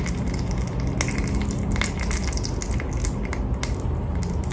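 Egg poured into a drop of hot olive oil in a miniature glass pan, crackling and sputtering faintly with irregular small pops.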